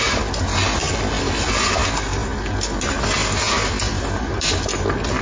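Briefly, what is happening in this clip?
Metal tongs clinking and scraping against the side of a stainless steel pot while stirring spaghetti in boiling water.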